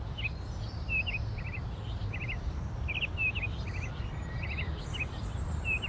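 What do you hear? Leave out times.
Forest ambience.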